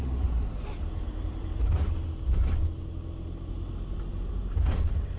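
Camper van running at low speed, heard from inside the cab: a steady low rumble broken by four dull low thumps, the last two near the end the loudest.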